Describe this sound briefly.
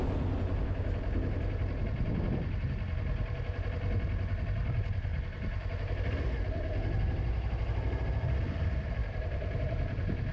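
Motorcycle engine running on the road.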